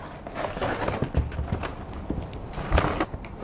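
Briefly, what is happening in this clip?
Cardboard shipping box being cut open and unpacked: blades scraping and slicing at the packing tape, flaps and packing rustling, and scattered knocks as the box and smaller boxes inside are handled.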